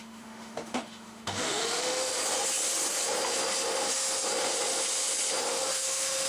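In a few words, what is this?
electric drill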